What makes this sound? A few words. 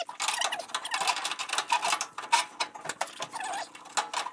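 steering wheel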